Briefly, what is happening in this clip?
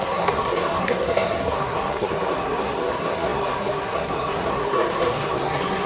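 Plastic film squeezing (dewatering) machine running steadily as it presses water out of wet shredded PP woven bag material, a constant mechanical hum with several steady tones.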